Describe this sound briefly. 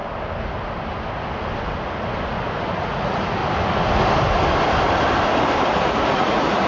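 Container freight train led by an 86 class electric locomotive passing close by.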